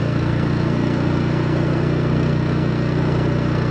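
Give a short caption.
2024 Harley-Davidson CVO Road Glide ST's Milwaukee-Eight 121 V-twin running through a Screaming Eagle exhaust while riding.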